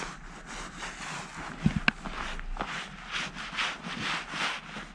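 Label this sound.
footsteps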